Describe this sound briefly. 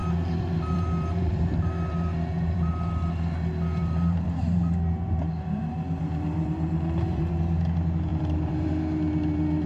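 CAT 299D3 compact track loader's diesel engine running steadily while it grades dirt, with a whine that rises and falls in pitch as it manoeuvres.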